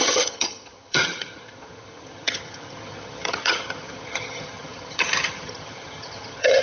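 A handful of separate light clicks and knocks from handling a plastic seat trim cover and setting a cordless impact driver down on the truck cab's floor. The loudest knock comes near the end.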